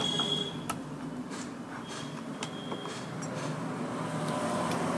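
Induction cooker's control-board buzzer beeping, with one short high beep at the start and a longer one about two and a half seconds in, as the board is powered up for testing after a capacitor replacement. There are a few light clicks over a steady low hum.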